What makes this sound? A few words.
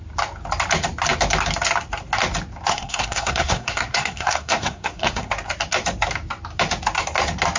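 computer keyboard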